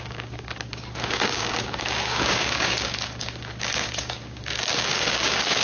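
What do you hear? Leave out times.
Crinkling and rustling of a small plastic bag being handled, with scattered sharp clicks.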